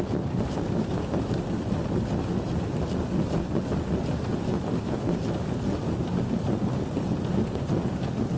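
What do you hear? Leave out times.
62 prepared DC motors each swing a cotton ball on a thin wire against the top of a 60 cm cardboard box. The many soft strikes on the hollow cardboard merge into a dense, steady mass of tapping that is strongest in the low range.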